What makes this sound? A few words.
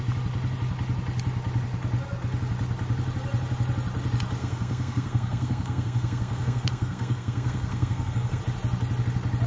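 engine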